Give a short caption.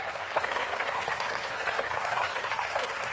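Running stream water, trickling and babbling steadily with no change.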